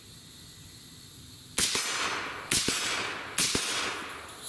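Three semi-automatic rifle shots from an AR-15 in 6.5 Grendel, a little under a second apart, each trailing off in an echo. The rifle is cycling on its heaviest setup, the H3 buffer with the red spring.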